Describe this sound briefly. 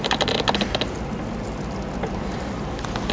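Aquarium filter pump humming steadily.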